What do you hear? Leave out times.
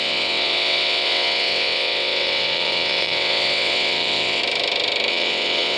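Cutaway model of a John Deere 5310 tractor's engine and drivetrain in motion.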